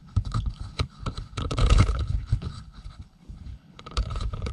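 Handling noise from a camera being turned by hand inside a tight ceiling cavity: irregular scrapes, rubs and small clicks, loudest about two seconds in.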